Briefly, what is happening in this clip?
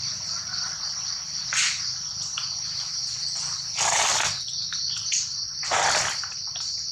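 Steady high-pitched chirring of insects in the background.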